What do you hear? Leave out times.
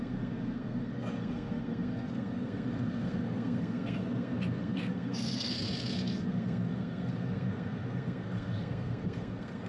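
Steady road and engine rumble inside a car driving slowly.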